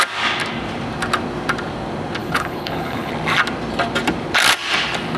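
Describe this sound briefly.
Cordless drill-driver with a 5/32 hex bit tightening the bolts of a roof-rack wind fairing: the motor runs in short spells.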